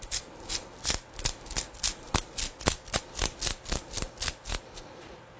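Plastic-bristled splatter brush tapped again and again against a fingertip, flicking ink spatters onto the card: a quick, even run of faint ticks, about three a second, that stops about a second before the end.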